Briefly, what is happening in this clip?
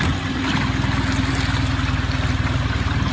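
Yamaha 20 hp four-stroke outboard running at low speed, tilted to its shallow-water drive setting.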